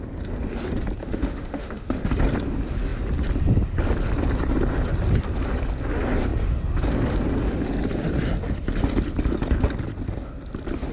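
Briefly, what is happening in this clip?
Mountain bike ridden fast down a dirt trail: a continuous low rumble of wind on the microphone and tyres on dirt, with frequent knocks and rattles from the bike as it hits bumps and roots.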